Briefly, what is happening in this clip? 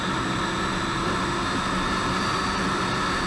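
Freewing T-45 Goshawk's 90mm electric ducted fan, heard from on board the flying model with airflow rushing past.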